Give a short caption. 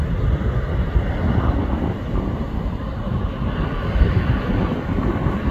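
Airbus A330 airliner landing, heard from a distance.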